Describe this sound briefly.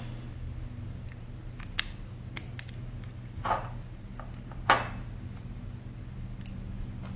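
Small clicks and taps of a precision screwdriver and fingertips on the screws and metal brackets inside an opened iPhone 8 Plus.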